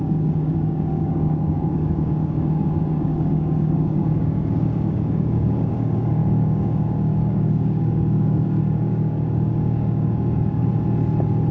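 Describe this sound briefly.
Boeing 777-200ER's General Electric GE90 engines at takeoff thrust, heard from inside the cabin through the takeoff roll and lift-off: a loud, steady engine drone.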